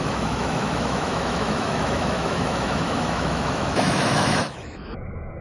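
Water pouring steadily over a canal lock's stepped bypass weir, running high with rainwater. The sound turns quieter and duller about five seconds in.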